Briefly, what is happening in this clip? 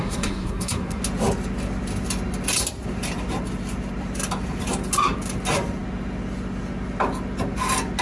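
Metal parts of a 1950s Dixie range being worked loose and lifted: scraping and rubbing with scattered clunks.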